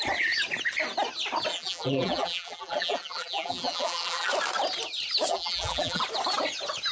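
A flock of chickens calling together: many chicks peeping in quick short falling notes over hens clucking, with one louder, lower call about two seconds in.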